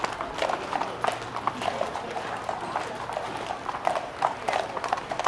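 Horse hooves clip-clopping in an irregular run of short knocks.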